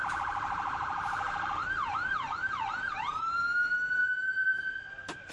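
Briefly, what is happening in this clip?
Ambulance siren heard from inside the cab.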